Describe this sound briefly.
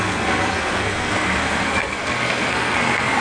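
HO scale model freight train running past close by.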